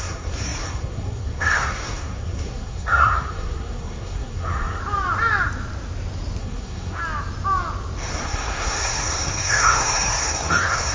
Zushiokukachōchō, Yamashina-ku, Kyōto-shi, Kyōto-fu, Japonia - gate in the forest
ambience in a forest on a rainy day. you can also hear a metal gate being open. (roland r-07)